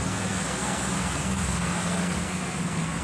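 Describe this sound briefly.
Steady street traffic noise from the road below, with a shifting low rumble.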